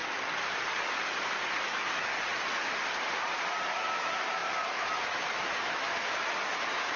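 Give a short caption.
Audience applauding steadily and without a break.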